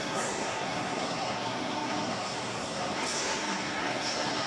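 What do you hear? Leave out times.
Steady ice-arena background noise: a constant rush with a faint held hum tone, indistinct voices, and scattered brief high ticks and scrapes.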